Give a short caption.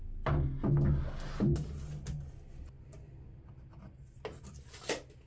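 Wooden boards handled and set down on a table saw top.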